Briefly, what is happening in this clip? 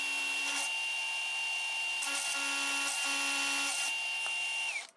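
Bridgeport milling machine's end mill cutting metal, played back fast-forwarded: a steady high whine over a hiss of cutting.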